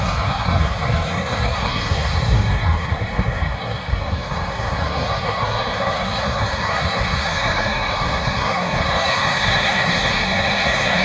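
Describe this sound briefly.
Boeing 717's twin Rolls-Royce BR715 turbofan engines running at taxi power.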